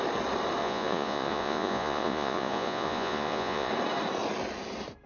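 Jeweller's gas torch flame hissing steadily while it heats a twisted gold ring on a soldering pad; it starts abruptly and cuts off suddenly near the end.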